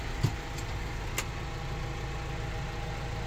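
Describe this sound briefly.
IMT 549 DV tractor's diesel engine running.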